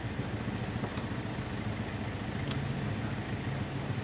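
Car engine idling steadily, a low even hum.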